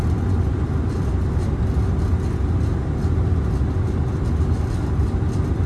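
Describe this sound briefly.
Steady cabin noise inside a CRJ-900 regional jet on final approach: a loud, even low rumble of airflow and engines, with a faint steady hum above it.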